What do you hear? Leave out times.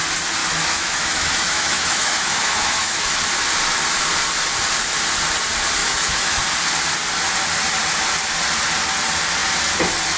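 Shower running.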